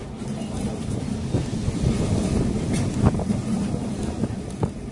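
A traditional Lisbon tram running along street track, heard from inside the car: a steady low rumble and rattle, with a few sharp knocks, the loudest about three seconds in.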